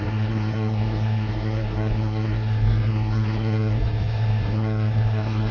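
Twin PT6 turboprop engines and propellers running steadily at power on a ground run, heard from the cockpit: an even, low drone with a constant hum in it that does not change in pitch.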